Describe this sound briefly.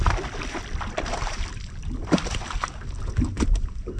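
Water splashing as a small largemouth bass is played at the surface and landed by hand beside a bass boat. Scattered knocks against the boat follow.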